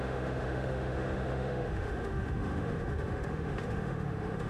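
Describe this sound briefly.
Motorcycle engine running at a steady speed.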